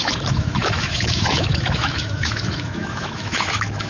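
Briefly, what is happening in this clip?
Floodwater in a waterlogged field trickling and sloshing, with frequent irregular small splashes over a steady low rumble.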